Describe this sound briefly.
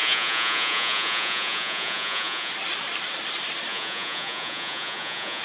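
Insects buzzing outdoors, a steady high tone over a constant hiss.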